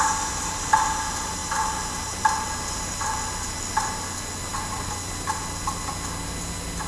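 Regular light ticking strikes, about four every three seconds, each with a short ring, over a steady hum.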